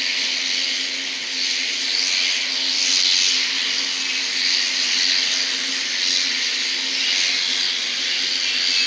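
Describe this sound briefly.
F-35A's Pratt & Whitney F135 jet engine idling at a standstill: a steady hiss with a low, even hum underneath.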